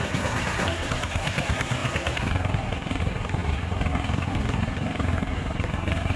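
A pompong's inboard engine running, with an even chugging of about seven beats a second. About two seconds in it changes abruptly to a steadier, smoother drone as the wooden boat moves along the river.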